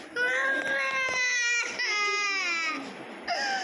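A little girl crying during a blood draw from her arm with a syringe needle: two long, high cries of about a second and a half and a second, then a short one near the end.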